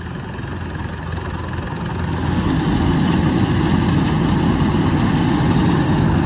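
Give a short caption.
Kubota DC-105X combine harvester's diesel engine running steadily.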